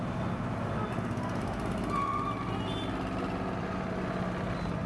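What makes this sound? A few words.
traffic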